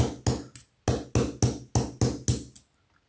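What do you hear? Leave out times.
Thin pin punch struck repeatedly to drive out the retaining pin of a BKS Kurzzylinder lock cylinder.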